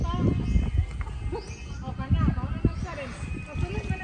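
Indistinct voices talking and calling, over an uneven low rumble.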